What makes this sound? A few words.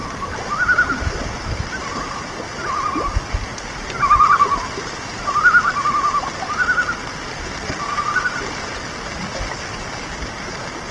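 bird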